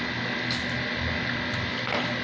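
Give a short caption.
Steady hum of a small motor with an even low pulse.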